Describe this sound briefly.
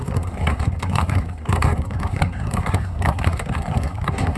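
Ford 302 V8 in an F-150, cold, idling unevenly through its exhaust.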